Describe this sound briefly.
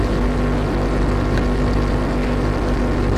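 A double paradiddle played continuously on a drum with wooden sticks: a dense, unbroken stream of strokes with the drum heads ringing at steady pitches.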